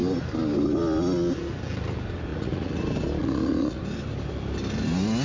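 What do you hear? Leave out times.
Small Yamaha two-stroke dirt bike engine, heard up close from the handlebars, revving up and falling back again and again as it is ridden around a motocross track, with other small dirt bikes running alongside.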